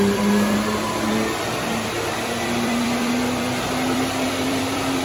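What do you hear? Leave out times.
BMW 135i's turbocharged 3.0-litre inline-six, tuned with a JB4 stage 1, making a full-throttle pull on a chassis dyno, the revs climbing steadily.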